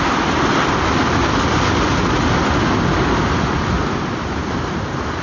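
Sea waves breaking and washing over shoreline boulders: a steady rushing surf that swells about one and a half seconds in and then slowly eases.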